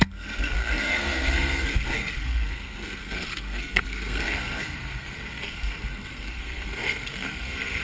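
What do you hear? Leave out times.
Dirt bike engine running under load, revving up and down with the throttle as the bike is ridden over rough trail. The audio cuts out for an instant a few times.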